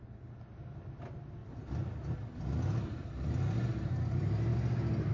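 Diesel engine of an EMD GP60 locomotive throttling up about one and a half seconds in, growing louder and rising in pitch, then running steadily at the higher setting.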